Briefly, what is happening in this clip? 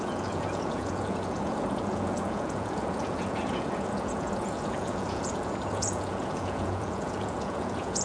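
A steady rushing of running water, like a stream.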